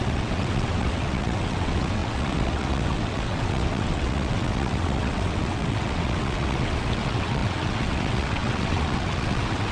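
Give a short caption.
Steady rushing of flowing water, a stream or small cascade, running on evenly without a break.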